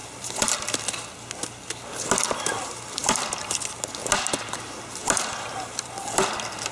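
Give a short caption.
Terava Skrama, a heavy Finnish carbon-steel knife, chopping into a dry standing spruce trunk about 4 inches thick.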